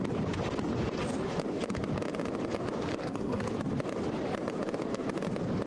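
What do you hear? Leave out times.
A Spanish professional fireworks display firing a dense, continuous barrage: comets and aerial shells launching and bursting in quick succession, with sharp reports following one another without a break.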